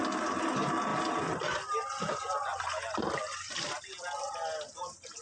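Tap water running into a stainless steel sink and splashing off dishes as they are rinsed by hand: a glass jug, then an enamel bowl.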